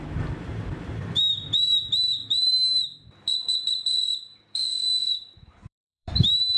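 Small homemade whistle folded from the metal casing of an old battery, blown in a series of about seven shrill blasts. Some are quick toots and some are held for about a second.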